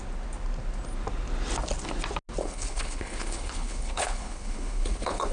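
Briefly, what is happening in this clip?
Small draw balls rattling and clinking against the inside of a glass bowl as a hand stirs through them, with the glass ringing.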